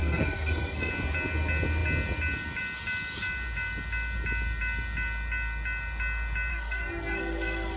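Grade-crossing warning bell ringing steadily in a rapid repeating pattern, over a low rumble. About six and a half seconds in, a train horn starts sounding a steady chord.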